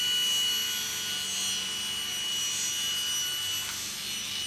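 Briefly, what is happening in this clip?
Table saw with a wood-cutting blade running and crosscutting a plywood tabletop in a crosscut sled, a steady whine of motor and blade.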